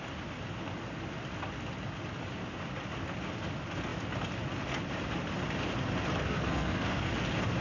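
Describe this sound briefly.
Rain falling in a thunderstorm.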